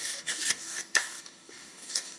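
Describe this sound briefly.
Hand-twisted plastic garlic grinder being turned, giving irregular sharp clicks as the chopped garlic is ground.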